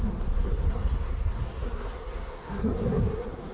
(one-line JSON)
{"title": "Langel, Köln, Deutschland - Bienen Ende März / Bees at the end of march", "date": "2014-03-29 12:00:00", "description": "Noch eine Aufnahme der Bienen.\nOne more Recording of the bees.", "latitude": "50.84", "longitude": "7.00", "timezone": "Europe/Berlin"}